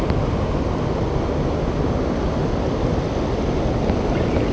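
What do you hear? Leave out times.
Steady wind rumble on the microphone.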